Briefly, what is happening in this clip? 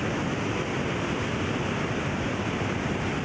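Swollen, muddy floodwater rushing and tumbling over a drop: a loud, steady rush of water that never lets up.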